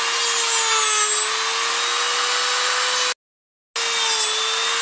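High-speed rotary tool with a fiber cutoff wheel grinding down the cutter teeth of a chainsaw chain: a steady high whine over a gritty grinding hiss. It breaks off for a moment about two-thirds through, then resumes. Near the end it winds down with a falling whine.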